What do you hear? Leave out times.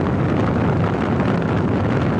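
Motorcycle on the move, its engine mixed with heavy wind rush on the handlebar-mounted microphone.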